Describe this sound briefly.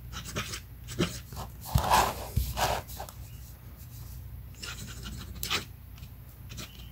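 Nib of a vintage Wahl fountain pen scratching faintly across lined paper in quick, irregular flourished strokes.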